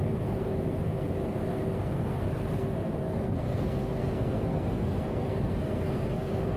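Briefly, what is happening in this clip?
Motorboat engine running steadily with a droning hum.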